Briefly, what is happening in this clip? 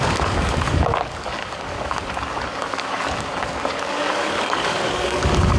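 A car rolling over a rough, broken gravel road: tyre crunch and rumble from the loose surface.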